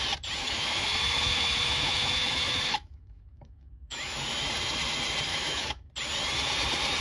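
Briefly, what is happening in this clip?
Power drill with a 13/32 in. twist bit drilling out a stripped M10 bolt hole in an aluminum T5 transmission case. It runs in about six spells with short stops between them, and its motor whine rises each time it starts up.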